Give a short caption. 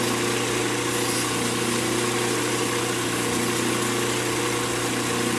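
Lathe motor running steadily with a hum while sandpaper is worked against a spinning zebra acrylic resin pen blank, adding a high hiss that shifts in level now and then.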